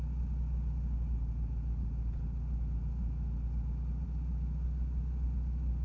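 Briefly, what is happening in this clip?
VW 1600 cc air-cooled flat-four engine of a trike idling steadily, with a deep, even hum and no revving.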